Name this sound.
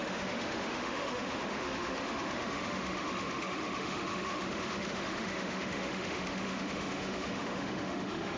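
tractor engine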